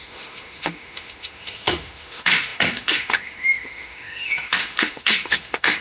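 A series of sharp clicks or taps, a few scattered ones at first, then coming quickly, about four or five a second, from about four and a half seconds in.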